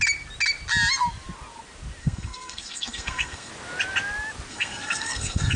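Yellow-headed blackbirds calling: three loud, harsh, rasping notes in the first second, the call some liken to a rusty farm gate opening. From about two and a half seconds in comes a run of short chattering and slurred notes repeated a few times a second. A low rumble comes near the end.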